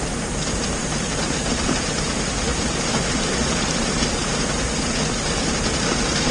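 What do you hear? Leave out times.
Rain falling steadily on a stationary car, heard from inside the cabin, over a low steady engine idle hum.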